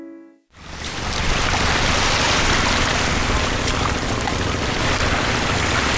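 Small waves washing onto a sandy harbour shore, coming in suddenly just under a second in as a steady rushing wash with a low rumble and a faint steady hum underneath.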